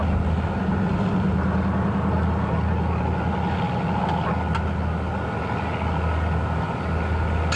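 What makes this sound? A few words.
vehicle engine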